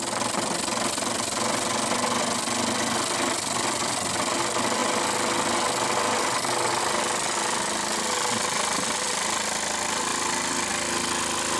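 Mamod Minor 2 toy steam engine, fitted with Teflon crankshaft bushes and a heavy bronze flywheel, running flat out on a speed test: a steady fast mechanical chatter over a constant hiss of steam.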